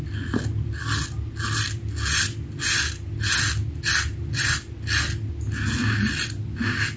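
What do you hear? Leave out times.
Merkur Futur double-edge safety razor shaving lathered stubble.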